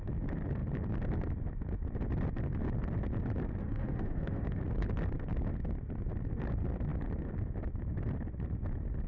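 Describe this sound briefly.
Wind buffeting the microphone of a camera on a moving motor scooter, with the scooter's engine running beneath.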